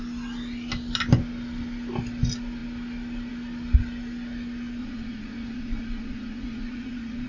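Steady whir of a hot air rework station's blower, with a constant hum under it. A few light clicks of metal tools come about a second and two seconds in, and there is a soft knock about four seconds in.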